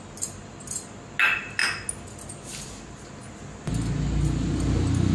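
Steel kitchen bowls clinking as sugar is tipped from a small steel bowl into a steel mixer jar: a few light clinks, the two loudest about a second and a half and one and a half seconds in. About three and a half seconds in, a steady low hum starts abruptly.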